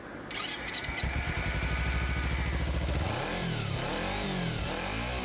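A 2014 250 cc motorcycle engine starts about a second in and idles for a couple of seconds, then is revved in a series of quick throttle blips, about one a second.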